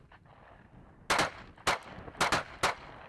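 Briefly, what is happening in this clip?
Gunshots from a compact 9mm pistol, a Taurus 709 Slim, fired singly with uneven gaps, about a dozen in all.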